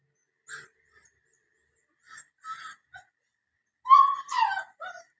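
Bully kutta puppy whining in a string of short, high-pitched whimpers, the loudest about three and a half to four and a half seconds in.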